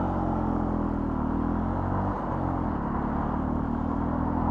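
Benelli TNT 125's single-cylinder four-stroke engine running under way, with wind rush. Its pitch dips briefly about halfway through, then picks up again.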